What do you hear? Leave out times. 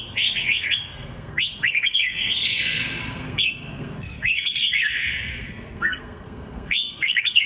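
Red-whiskered bulbul of the Huế type singing.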